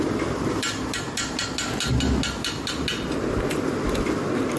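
Kitchen utensil tapping during cooking: a quick run of sharp knocks, several a second, for about two seconds, then a few scattered taps, with one dull thump about two seconds in.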